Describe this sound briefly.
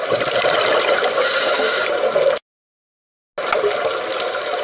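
Water sloshing and gurgling with a few sharp clicks, in two stretches that start and stop abruptly.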